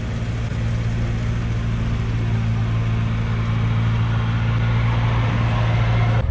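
Off-road vehicle engine running steadily with a low hum and broad road or tyre noise. About six and a half seconds in, the higher noise drops away suddenly, leaving a rougher low rumble.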